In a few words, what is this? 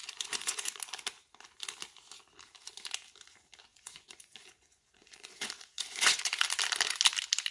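plastic bag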